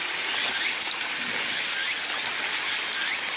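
Fuel pouring from a can's flexible spout into a combine's fuel tank filler: a steady rush of liquid.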